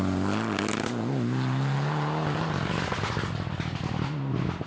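Mitsubishi Lancer Evolution X rally car's engine pulling hard away through a bend, its note climbing and wavering with throttle and gear changes. There is a burst of sharp crackling in the first second.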